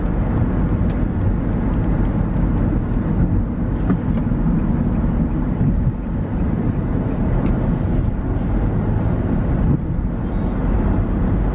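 Road and engine noise heard from inside a moving car's cabin: a steady low rumble.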